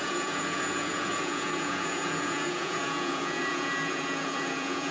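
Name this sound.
blender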